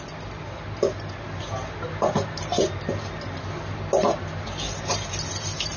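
Hands rubbing and mixing a crumbly flour mix in a stainless steel bowl: soft scraping with scattered light clinks and ticks against the steel.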